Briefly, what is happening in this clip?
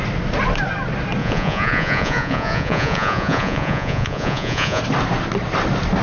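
Railway carriage running along the line, a steady low rumble with irregular clicks and knocks from the running gear, under people's voices chattering in the carriage.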